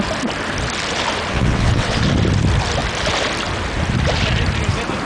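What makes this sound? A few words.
wind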